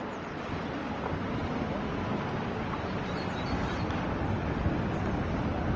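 Steady outdoor rumble with wind buffeting the microphone, and a quick run of faint high chirps a little past halfway.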